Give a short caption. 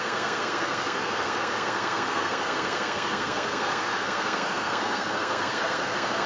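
Steady, unbroken noise of a passenger train heard from an open coach doorway, with passengers' voices mixed in.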